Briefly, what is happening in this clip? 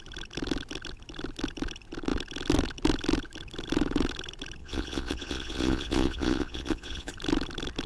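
Bicycle rattling and bumping over a rough lane, with a low rumble on the camera microphone.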